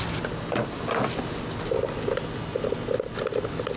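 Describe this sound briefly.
Clicking and crackling of small hard candy pieces and wafers being poured out of plastic containers onto cotton candy.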